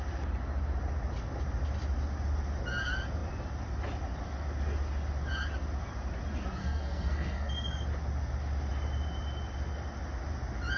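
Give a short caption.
Streamlined stainless-steel passenger cars of a train rolling past close by: a steady rumble of wheels on the rails.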